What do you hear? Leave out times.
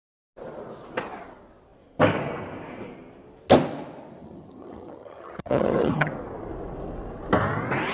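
Skateboard wheels rolling on concrete, broken by several sharp cracks and slaps of the board popping and landing.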